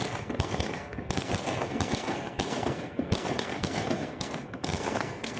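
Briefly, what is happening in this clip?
A 36-shot, 200-gram aerial repeater firework cake going off.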